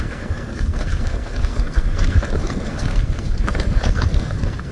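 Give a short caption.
Mountain bike riding fast down a dirt forest trail: wind buffeting the microphone over the rumble and crackle of the tyres on the dirt and the bike rattling.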